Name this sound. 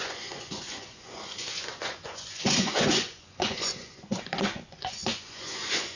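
handling noise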